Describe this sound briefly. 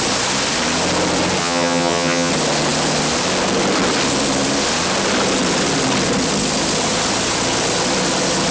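Merlin V12 aero engine running on a stand through its open stub exhausts, very loud.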